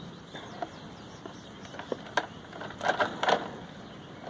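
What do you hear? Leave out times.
A goat kid's hooves tapping and scuffing on a rubber mat as it steps about: scattered light taps.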